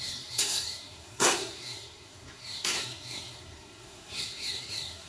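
Steel slotted spatula knocking and scraping on an iron tawa while a kulcha is pressed, three short strokes about a second apart, the second one loudest. Faint high chirps come and go under it.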